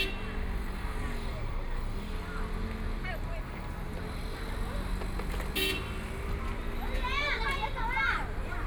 South Station Road, Shanghai - on the road
Traffic Sound, Line through a variety of shops, Binaural recording, Zoom H6+ Soundman OKM II
Shanghai, China, 26 November 2013